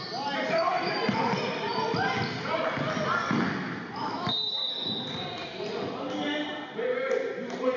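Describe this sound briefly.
Indoor basketball game: a ball bouncing on the gym floor amid shouting voices of players and spectators, echoing in a large hall.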